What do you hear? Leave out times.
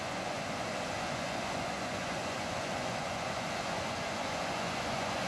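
Waterfall cascades pouring over granite ledges into a river pool: a loud, steady rush of falling water.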